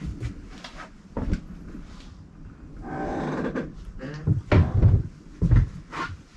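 Knocks and bumps inside a yacht's cabin, with a creak lasting about a second near the middle, followed by several louder low thumps.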